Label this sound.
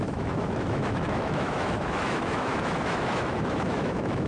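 wind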